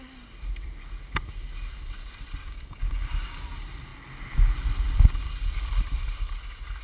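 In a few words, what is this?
skiing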